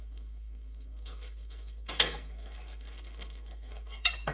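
Kitchen handling sounds as a toasted corn tortilla and a spatula are set down on a foil-lined sheet pan: light foil crinkling, one sharp knock about two seconds in, and a few quick clicks near the end. The frying sizzle has stopped.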